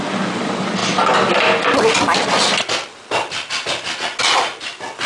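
Stainless steel machine parts being handled during cleaning: clattering and scraping of metal, over a steady hum that stops a little past halfway. This is followed by irregular rubbing and knocks as a cloth wipes the inside of the steel bucket.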